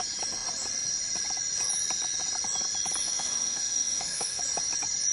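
Steady high-pitched drone of forest insects, with light irregular taps and scrapes, several a second, from hand work with a wooden stick in a coconut shell.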